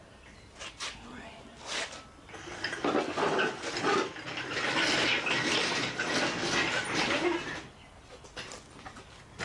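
Metal clanking and rattling from a shop engine hoist and its chain as it is moved with an engine hanging from it, a busy clatter of knocks that swells about two and a half seconds in and dies down near the end.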